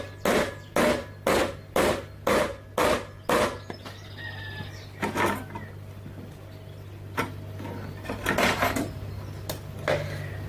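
A stick blender's blending head knocked against the rim of its beaker about eight times, two knocks a second, shaking off the creamed linseed oil and quark clinging to it. After that come a few scattered clinks and scrapes of utensils and a bowl.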